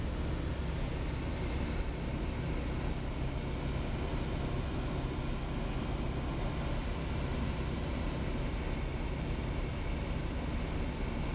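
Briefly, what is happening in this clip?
Ultralight aircraft's piston engine and propeller droning steadily in flight, mixed with the rush of airflow, heard from inside the cockpit.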